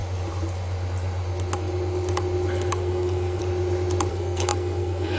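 About six sharp computer mouse clicks, spaced irregularly, over a steady low electrical hum.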